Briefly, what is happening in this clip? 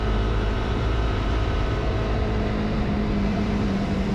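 Honda CB300R's single-cylinder engine running under way. It slows.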